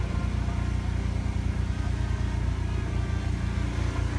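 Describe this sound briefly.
Car driving along an unpaved forest road: a steady low rumble of tyre and road noise with wind buffeting.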